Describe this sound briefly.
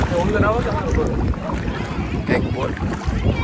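Wind rumbling on the microphone by calm, shallow sea water, with people's voices chattering in the background.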